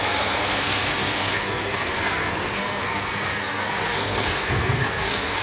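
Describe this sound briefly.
Bosch BGS21X320 bagless canister vacuum cleaner running steadily, its hose nozzle drawn over the surface of a rubber fitness ball: an even rushing hiss of suction with a faint high whine.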